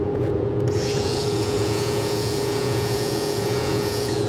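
Angle grinder with a thin cutoff wheel grinding the end of a steel weld test plate. The wheel bites into the steel about a second in with a steady, grating hiss that stops near the end.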